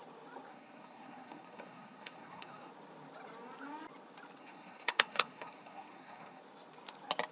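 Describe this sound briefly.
Wooden popsicle sticks being handled and fitted into a small glued stick box, making light taps and scratches with a few sharper clicks.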